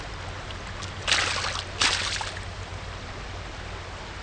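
River water running, with two short splashes about a second and two seconds in at the landing net holding a brown trout in the water.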